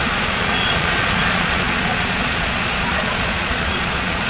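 Rain falling steadily on a city street and rooftops: an even hiss with a low rumble beneath it.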